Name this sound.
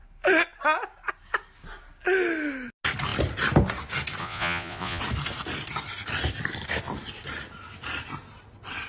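dog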